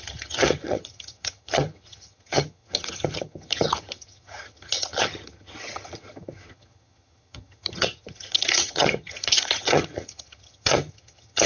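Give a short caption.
Thick glossy slime with foam beads being stretched, squeezed and pressed by hand, giving quick sticky clicks and crackles in irregular bursts, with a couple of short breaks.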